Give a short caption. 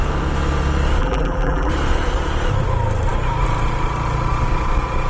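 Motorcycle engine running steadily under way, heard from the rider's seat.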